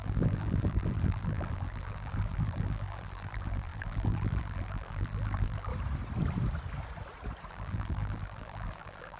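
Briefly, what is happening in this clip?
Shallow river flowing over stones, a steady rush of water.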